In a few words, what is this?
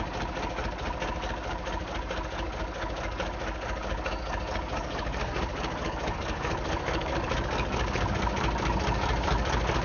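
tractor engine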